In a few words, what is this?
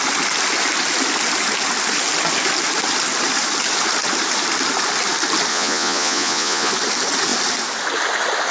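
brook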